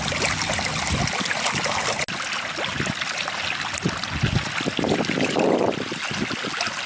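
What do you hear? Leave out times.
Water running steadily through a small channel, with scattered splashes and light knocks as aluminium mess tins are dipped in, swirled and emptied.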